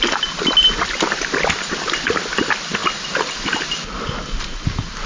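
Gravel crunching under footsteps, with a small bell on a bird dog's collar tinkling in short runs and the dog splashing through a muddy puddle.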